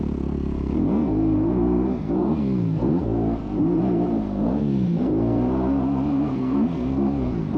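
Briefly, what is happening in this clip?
Dirt bike engine being ridden hard, revving up and falling back over and over with the throttle and gear changes.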